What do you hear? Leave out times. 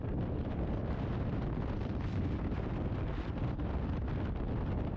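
Steady wind buffeting the microphone on a speedboat under way at speed, over the rush of the boat and water.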